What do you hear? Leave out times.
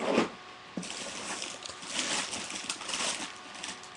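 Canned compressed-air gas duster spraying in a series of hissing bursts of uneven length.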